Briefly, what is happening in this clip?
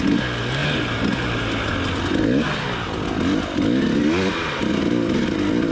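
Dirt bike engine revving up and down under constantly changing throttle, rising and falling in pitch.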